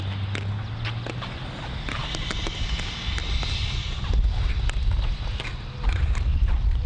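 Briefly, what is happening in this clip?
Ball hockey sticks clacking against a ball and the plastic tile floor during stickhandling, scattered sharp clicks over a steady low rumble.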